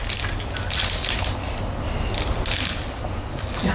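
A baby's plastic bead-and-ring rattle toy being handled and shaken, jingling and clicking in about four short bursts.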